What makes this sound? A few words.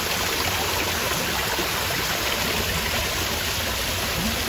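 stream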